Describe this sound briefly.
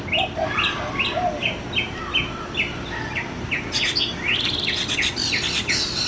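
Northern mockingbird singing: a continuous run of short, high chirping notes, each kind repeated several times in quick series before it switches to another.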